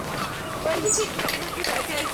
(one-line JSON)
{"title": "Riverside Walk by Hammersmith Bridge, London, UK", "date": "2016-08-18 10:53:00", "description": "Walk along the Riverside Path by the River Thames in Hammersmith / Barnes. Sounds of walking, water and other birds, walkers, human conversation, bicycles, light aircraft. Recorded on Zoom H5 with built-in stereo mics.", "latitude": "51.49", "longitude": "-0.23", "altitude": "6", "timezone": "GMT+1"}